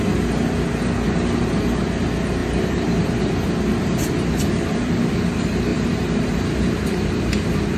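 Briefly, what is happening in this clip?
A steady low background hum, with a few faint light clicks and rustles as a magnetic oil drain plug caked in metal sludge is handled and wiped on a shop towel.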